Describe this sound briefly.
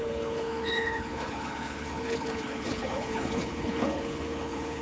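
2016 JCB 3CX backhoe loader's four-cylinder diesel engine running under hydraulic load as the hoe and loader are worked.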